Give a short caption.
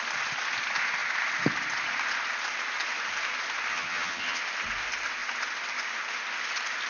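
A large theatre audience applauding warmly and steadily for a long stretch, greeting a speaker as he takes the stage.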